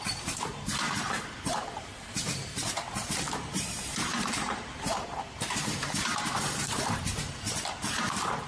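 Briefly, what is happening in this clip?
Automatic plasticine cup-filling machine clattering as it runs: a quick, uneven stream of mechanical knocks and clicks from its moving parts as it extrudes, cuts and drops dough into cups.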